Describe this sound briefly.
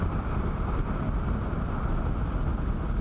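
A moving road vehicle's steady road and engine noise, with wind rushing over the microphone at the open side window. A deep, even rumble dominates throughout.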